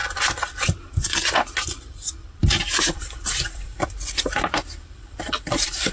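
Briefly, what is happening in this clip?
Loose sheets of old book paper rustling and flapping as they are leafed through, shuffled and set down, in many short irregular bursts.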